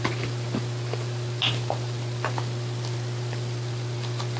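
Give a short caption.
Sharp clicks and taps from paint supplies being handled at a paper-plate palette.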